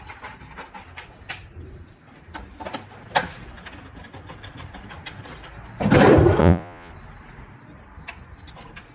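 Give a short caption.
Small metallic clicks and taps of a hex key and screws being handled and turned into a bike trainer's housing.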